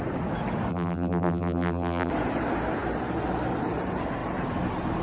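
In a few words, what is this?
duck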